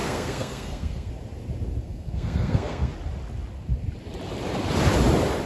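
Small waves breaking and washing up on a sandy beach, the surf swelling and ebbing, loudest about four and a half seconds in and then dying away.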